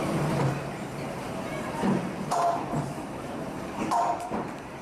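Sheffield Corporation Tramways double-deck electric tram No 264 running on street rails: a steady low hum with rumbling, broken by a few brief clattering knocks.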